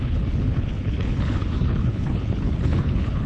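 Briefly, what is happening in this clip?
Wind buffeting the microphone of an action camera mounted on a moving mountain bike.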